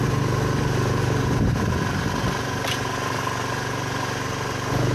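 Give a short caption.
Small motorcycle engine running steadily as the bike is ridden along a dirt trail.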